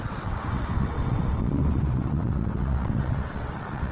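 Wind buffeting the microphone: a gusty low rumble with a faint hiss above it.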